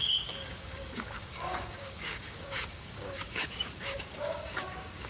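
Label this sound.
dog whistle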